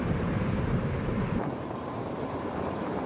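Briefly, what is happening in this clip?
Aircraft turbine and rotor noise on a ship's flight deck.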